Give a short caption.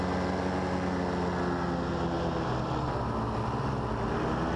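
Airboat engine and aircraft-style propeller running at speed, loud and continuous, its pitch swelling and dipping with the throttle a few times.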